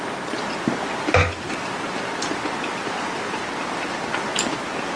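A metal juice can set down on a wooden table with one sharp knock about a second in, then a few faint ticks over a steady low hiss.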